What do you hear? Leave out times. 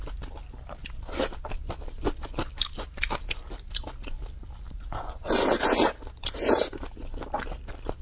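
Close-miked mukbang eating of thick chewy noodles in chili sauce: wet chewing and mouth sounds with many small clicks.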